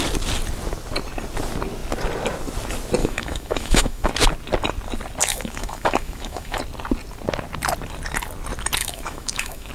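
A person chewing a mouthful of thick French-toast pancake with Greek yogurt, with small wet mouth smacks throughout. There is one sharper click about four seconds in.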